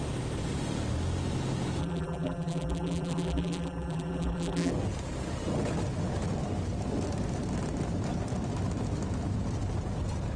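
A Citabria's engine and propeller droning loudly in the cockpit as the plane lands on a gravel river bar. About halfway, the steady engine tone gives way to a rougher rumble with rapid knocking and rattling as the plane bounces along the gravel.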